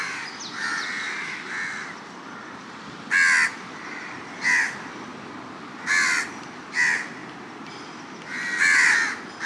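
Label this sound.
crow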